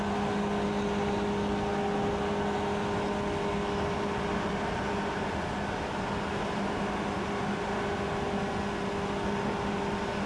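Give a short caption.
JR 185 series electric train heard from inside its MoHa 185 motor car at speed: the MT54 DC traction motors and gears give a strong hum at a nearly constant pitch over the running noise of the car.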